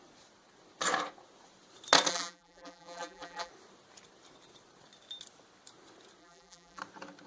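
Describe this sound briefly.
Hard plastic casing and hinged lid of a Sony D-EJ106CK portable CD player being handled, giving irregular clicks, knocks and clatters with short pauses between them.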